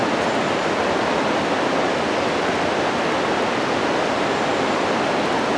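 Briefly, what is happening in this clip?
Steady, even rushing noise that does not change.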